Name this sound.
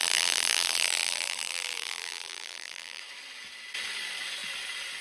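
angle grinder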